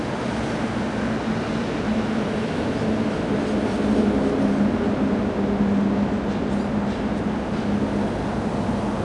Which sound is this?
20211010 Ronda LitoralCarrerGuayaquil Traffic Noisy Monotonous
Urban Ambience Recording at Ronda Litoral by Guayaquil Street, Barcelona, October 2021. Using a Zoom H-1 Recorder.